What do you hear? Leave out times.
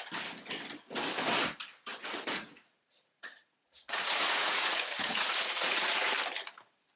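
Large cardboard shipping box being handled and moved away, with scraping, rustling and crumpling cardboard in two long stretches.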